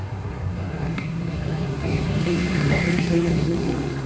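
A road vehicle's engine passing close by, growing to its loudest about two and a half seconds in and then easing off, with two short clicks along the way.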